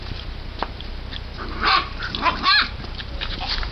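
A Dalmatian gives a few short, high-pitched barks about halfway through, the last one the loudest.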